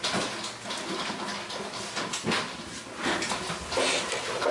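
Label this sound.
clock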